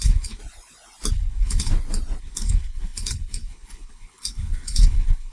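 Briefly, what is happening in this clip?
Computer mouse clicking irregularly, a dozen or so short sharp clicks, over a low rumble that comes and goes.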